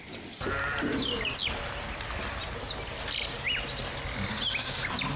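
A farm animal bleats about half a second in and again near the end, over the repeated chirping of small birds.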